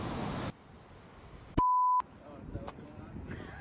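Rush of breaking surf that cuts off abruptly in the first second. About two seconds in, a single steady high-pitched censor bleep lasts less than half a second.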